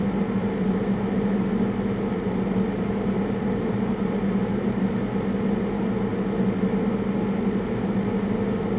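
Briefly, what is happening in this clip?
Steady hum of a bench fume-extractor fan.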